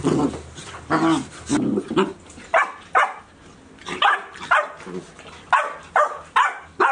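Golden retriever puppies about ten weeks old barking and yapping in play, a quick run of short barks that stops near the end.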